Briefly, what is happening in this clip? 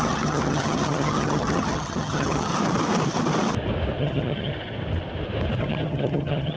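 Strong wind buffeting the microphone over a rough sea, a dense low rumbling noise that shifts abruptly in character several times.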